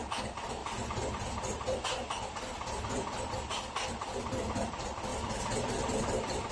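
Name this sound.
tractor engine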